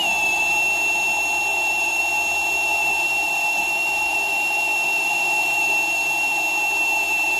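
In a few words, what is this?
cordless drill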